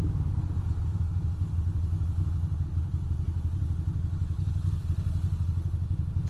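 2006 Ducati Monster 620's air-cooled L-twin engine running at low, steady revs, with a low pulsing note, as the bike creeps between lanes of traffic at light throttle.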